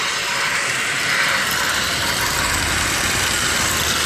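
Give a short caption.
Heavy truck engines running steadily.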